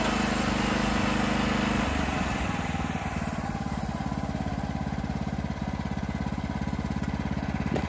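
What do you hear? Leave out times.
Wood-Mizer LX55 band sawmill's 14 hp engine running steadily while the band blade cuts through a white pine log.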